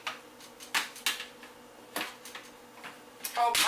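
Dark metal loaf pan knocking and clattering on the counter as it is handled with a towel: a few light knocks, then a louder clatter near the end.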